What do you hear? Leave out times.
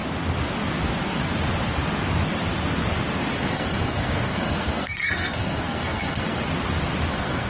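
Metal clinks of a knife blade and a metal lid against a stainless steel camping mug.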